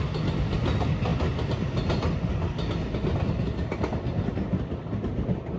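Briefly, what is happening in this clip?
Rapid Marine Liner electric train, a JR West 223-5000 series set with a JR Shikoku 5000 series double-deck car, approaching and passing close by. Its wheels clack rhythmically over the rail joints.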